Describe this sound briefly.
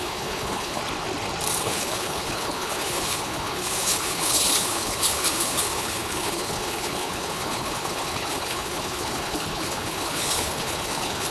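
Small stream running over rocks: a steady rushing trickle of water.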